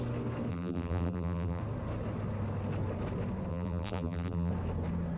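Peugeot 106 Rallye's four-cylinder engine running steadily at low revs, heard from inside the stripped rally cabin as the car rolls slowly. A brief click about four seconds in.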